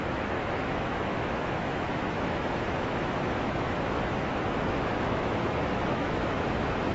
Soundscapes > Nature
Manzanita, 03/2025, close to waves with sea foam
Sounds of sea foam at the very beginning, then mostly just wave sounds.
beach, field-recording, manzanita, ocean, oregon, seafoam, water, wave